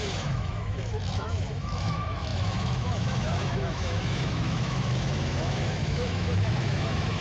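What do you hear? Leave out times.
Demolition derby cars' engines revving hard as they ram and shove one another.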